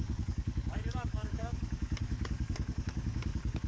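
ATV engine idling steadily, an even low throb of about a dozen beats a second.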